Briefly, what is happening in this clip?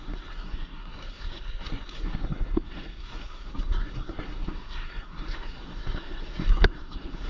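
Wind rumbling on the microphone over water splashing and slapping against a stand-up paddleboard moving through choppy sea.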